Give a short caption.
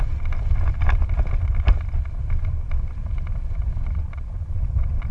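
Wind rumbling on the microphone of a camera carried on a moving bicycle, mixed with steady road noise from riding on tarmac.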